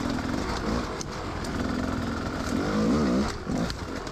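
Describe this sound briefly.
Enduro motorcycle engine running under load and revving up and down over and over, its pitch rising and falling in quick surges.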